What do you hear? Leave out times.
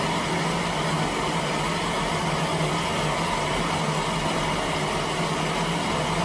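Gas torch flame burning steadily against a painted board: a continuous rushing noise with a low hum beneath it, unbroken throughout.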